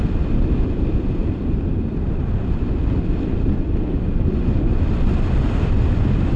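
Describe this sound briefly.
Wind rushing over the camera microphone in paraglider flight.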